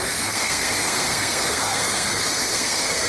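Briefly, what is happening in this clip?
Heavy, wind-driven storm rain pouring down steadily, a loud, even hiss with no break.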